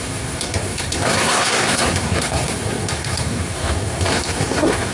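Plastic toy cash register clicking and rattling under a small child's hands: a few sharp clicks, a longer rattle a little after a second in, then more scattered clicks.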